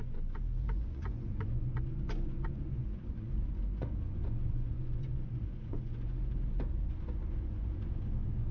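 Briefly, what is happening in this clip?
Mercedes-Benz truck driving, with a steady low engine and road rumble.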